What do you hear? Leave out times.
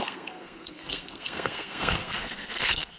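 Water splashing in repeated bursts as a hooked rainbow trout thrashes at the surface and is scooped into a landing net.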